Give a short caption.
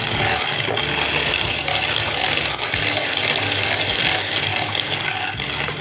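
Dampened wooden float rubbed back and forth over fresh Sika MonoTop 615 cement repair mortar, a steady gritty scraping. The mortar has begun to stiffen, and this floating flattens the thick repair coat ready for the thin finishing layer.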